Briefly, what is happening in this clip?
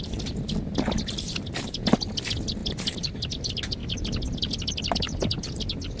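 Small birds chirping rapidly and continuously.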